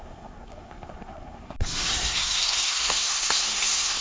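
Two whole fish frying in hot oil in a wok: a loud sizzle sets in suddenly about two seconds in, then eases to a steady hiss with a few pops.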